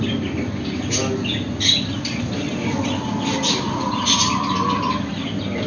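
Caged finches chirping: short high chirps at scattered intervals. About halfway through, a steady mid-pitched tone is held for about two seconds. Steady low background noise runs underneath.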